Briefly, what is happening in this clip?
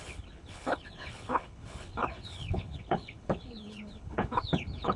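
Chickens clucking and chirping, many short high chirps mixed with sharp clicks.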